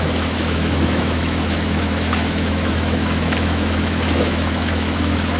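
Outboard motor of a coaching launch running at a steady speed, with water rushing past the hull.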